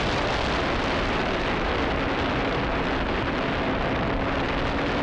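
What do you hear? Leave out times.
Wind buffeting hard on the microphone of a motorcycle at speed, with the KTM Duke 200's single-cylinder engine faintly audible underneath, its pitch rising and falling with the throttle.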